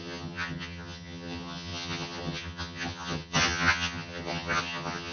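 Papillon puppies scampering and play-scuffling on a laminate floor, their claws clicking and pattering in quick irregular steps, with a sharper knock about three seconds in.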